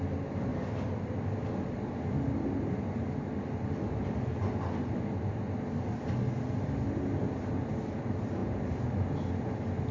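Steady low mechanical rumble with a faint constant hum.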